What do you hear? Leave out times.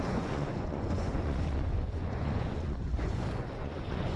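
Strong wind buffeting the microphone of a camera on a Scow Moth sailing dinghy under way, over water rushing and splashing along the hull. A steady loud rumble.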